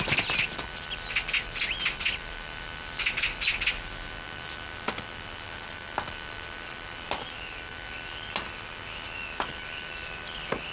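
Small birds chirping and twittering, busiest at the start, then slow, evenly spaced footsteps tapping about once a second from about halfway through.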